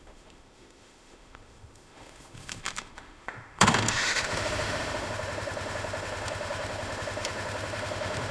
Sound effects > Other mechanisms, engines, machines
MOTO FACTOR 2
Motorcycle Sounds recorded with rode wireless go, mic sticked on to the motorcycle.
150cc, engine, moto, motorcycle, ride, yamaha